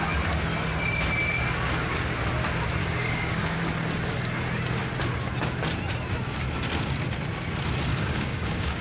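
Ride noise of a miniature joy train carrying the listener: a steady low engine hum under wheel and track rumble, with a few sharp clicks around five and a half seconds in.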